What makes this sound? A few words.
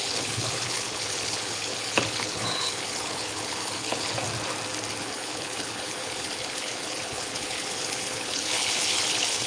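frying pan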